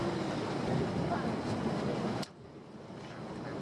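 Wind and sea noise on a small boat's open deck near a seal colony, a steady dense rush with faint voices in it. About two and a half seconds in there is a sharp click and the level drops suddenly, then builds up again.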